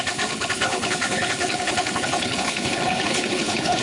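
Ridable live-steam miniature locomotive and its loaded riding cars passing close by on the track, with a quick, even beat of exhaust chuffs and wheel clatter.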